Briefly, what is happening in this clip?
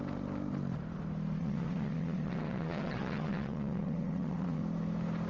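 Motorcycle engine running steadily while riding along a road.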